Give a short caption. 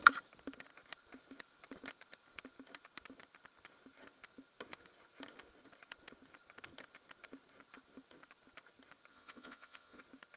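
Footsteps through dry leaves and brush, heard as a dense, uneven run of crackles and clicks with rustling handling noise from a body-worn camera, over a faint steady tone.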